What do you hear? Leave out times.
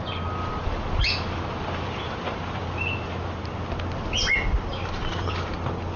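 Birds chirping now and then.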